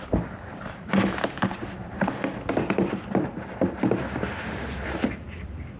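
Hands working the lid of a rigid cardboard laptop box loose and lifting it off: a string of light taps and knocks of cardboard, the sharpest about a second in, with a stretch of soft rubbing near the middle.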